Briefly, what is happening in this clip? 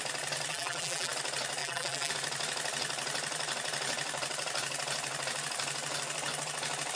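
Vintage domestic sewing machine running steadily, stitching a long straight seam along a fabric hem with a fast, even needle clatter.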